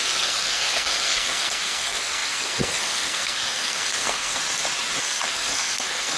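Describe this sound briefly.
Pork belly slices sizzling on a griddle: a steady frying hiss with scattered small pops.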